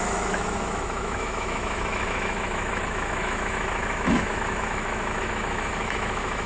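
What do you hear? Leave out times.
Truck's diesel engine running steadily at idle.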